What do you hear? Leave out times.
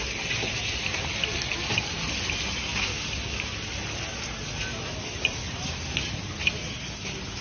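Footsteps of several people in shoes walking on a wooden plank boardwalk.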